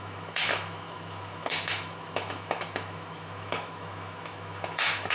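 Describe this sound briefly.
Sweet corn cob roasting directly over a gas burner flame, its kernels popping in sharp cracks at irregular intervals, about nine in all.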